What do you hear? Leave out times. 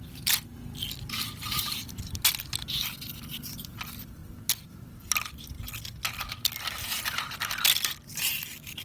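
Seashells being moved about in a steel basin, clinking and scraping against one another and the metal in irregular sharp clicks, with a couple of longer grinding rasps among them.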